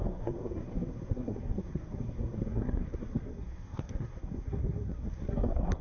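Wind buffeting the microphone in a steady low rumble, with one sharp knock about three and a half seconds in. At the very end a boot strikes a rugby ball off a kicking tee.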